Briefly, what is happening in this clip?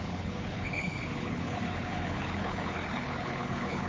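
Northern class 195 and class 158 diesel multiple units running, a steady low engine hum.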